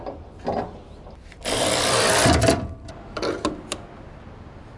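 Cordless power driver with a socket running in one burst of about a second, driving a bolt while a wheel balancer is assembled, followed by a few sharp metallic clicks.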